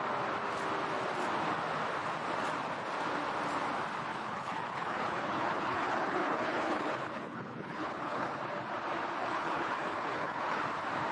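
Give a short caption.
Boeing 747 jet engines at takeoff thrust.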